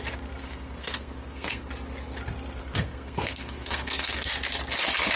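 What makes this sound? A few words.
card pack wrapper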